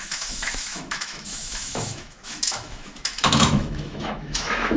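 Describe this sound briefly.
Irregular scuffing, rustling and scraping of a person clambering among rusty steel beams, with clothes and shoes rubbing against the metal.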